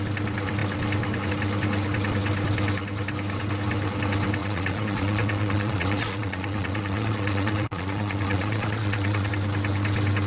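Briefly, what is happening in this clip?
Metal lathe running with a steady motor hum while turning brass connecting-rod bearing blocks held in a four-jaw chuck. The level shifts a few times.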